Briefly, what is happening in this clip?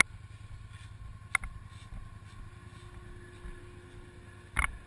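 ATV engines running at low revs.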